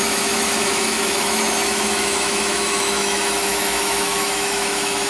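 Metal lathe running steadily, a hum of several steady tones over machine noise, as it spins an offset workpiece in a four-jaw chuck whose unbalanced weight makes the machine shake.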